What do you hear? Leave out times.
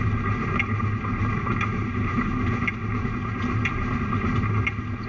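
Train engine running steadily on narrow-gauge track, a loud even drone, with light regular clicks of the wheels over the rail joints.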